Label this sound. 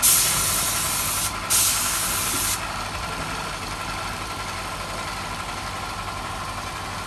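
spray gun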